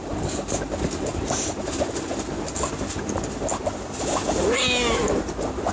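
A kitten meows once, a short call about four and a half seconds in, over faint rustling and ticking from the kitten being handled.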